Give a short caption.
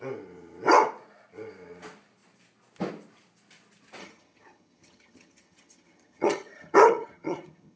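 A dog barking in short single barks and quick pairs, about ten in all.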